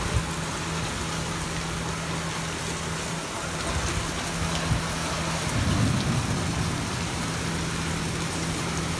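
Steady heavy rain pouring onto wet pavement and parked cars, with a steady low hum underneath. A brief low rumble comes about five and a half seconds in.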